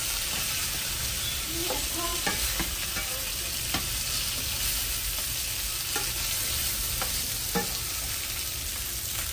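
Chicken tenders frying in oil in a hot pan, a steady sizzle, with several short clicks of metal tongs against the pan as the pieces are lifted out.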